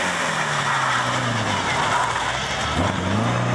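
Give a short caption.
Toyota Levin TE27 rally car's engine at full effort. The note falls as the car slows for a bend.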